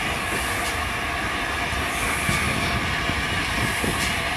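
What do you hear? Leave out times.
Steam locomotive 60009, an LNER A4 Pacific, rolling slowly with a steady hiss of steam.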